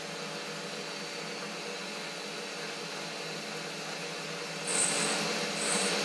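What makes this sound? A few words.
lathe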